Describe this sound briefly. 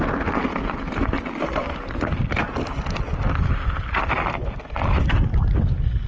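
Mountain bike riding fast downhill over dirt and loose stones: wind buffeting the camera microphone, tyre noise and the bike rattling and knocking over bumps.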